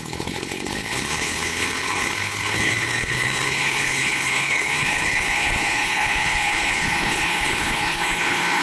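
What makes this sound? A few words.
brush cutter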